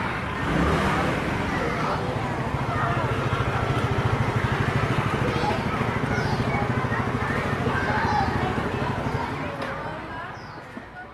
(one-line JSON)
{"title": "Aly., Ln., Sec., Xingnan Rd., Zhonghe Dist. - Outside the school", "date": "2012-02-14 15:55:00", "description": "Outside the school, Traffic Sound, Many elementary school students, Sony ECM-MS907+Sony Hi-MD MZ-RH1", "latitude": "24.99", "longitude": "121.51", "altitude": "18", "timezone": "Asia/Taipei"}